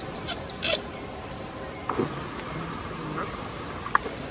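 Steady high-pitched insect chorus, like crickets, with a few short chirps and clicks over it, the sharpest about three and a half seconds in.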